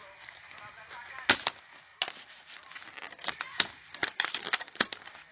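Clear plastic blister tray clicking and crackling as a braided USB cable is pulled out of it: a string of sharp clicks, the loudest a bit under one and a half seconds in and just before the end.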